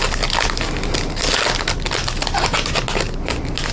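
Wrapper of a 2018 Topps Big League baseball card pack crinkling and tearing as it is pulled open by hand: a run of irregular crackles, busiest about one and a half seconds in.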